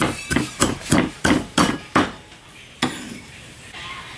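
Meat cleaver chopping grilled pig ear and intestine on a wooden chopping board, about three sharp strokes a second, stopping a little past halfway. Then a couple of lighter single knocks.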